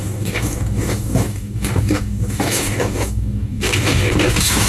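Soft, irregular rustling and handling of packing materials over a steady low electrical hum, with a denser, brighter rustle near the end.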